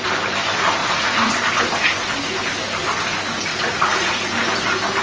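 Chicken pieces coated in cornflour and flour batter frying in hot oil, a steady sizzle with many small crackles.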